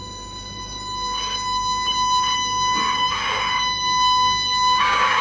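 RC4WD Bobcat R350 1:14 hydraulic compact track loader running on its electric motors: a steady, high buzzing whine that cuts in just after the start and grows louder, with patches of hiss coming and going.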